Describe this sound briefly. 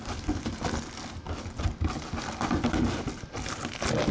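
Hands handling a cardboard box on a wooden tabletop: irregular knocks, scrapes and rustling.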